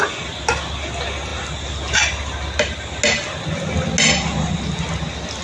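Metal forks clinking against a ceramic plate while stirring and lifting noodles: about six separate clicks, the loudest about three and a half seconds in.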